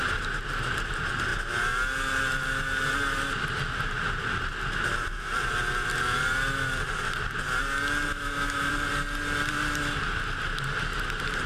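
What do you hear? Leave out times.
Yamaha Banshee's 350 cc twin-cylinder two-stroke engine on Toomey T5 expansion-chamber pipes, running hard under way. Its pitch climbs, holds and drops back over and over as the throttle is worked.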